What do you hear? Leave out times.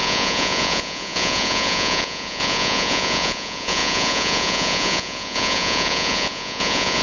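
Television static hiss.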